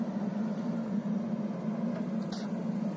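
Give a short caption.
JCB 3DX backhoe loader's diesel engine running steadily in normal mode as the backhoe digs soil and loads it into a tractor trolley, an even low hum throughout.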